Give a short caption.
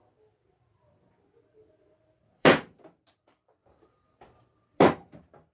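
Air-filled latex balloons bursting one after another as they are pricked with a pin on a stick.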